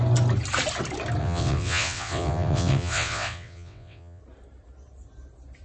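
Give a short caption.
Panasonic NA-F140B6 top-load washing machine agitating a load of work jeans in the rinse.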